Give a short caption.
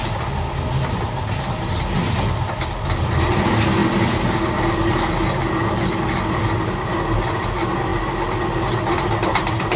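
Belt-driven metal lathe running with a steady low hum.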